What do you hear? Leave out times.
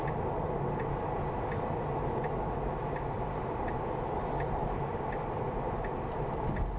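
Steady tyre and road noise inside a Tesla Model 3's cabin at motorway speed.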